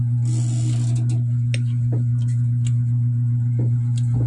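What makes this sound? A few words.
hum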